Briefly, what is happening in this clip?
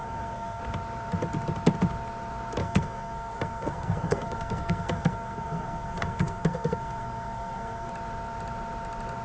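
Computer keyboard typing and mouse clicks in three short spells, over a steady electrical hum with a faint high whine.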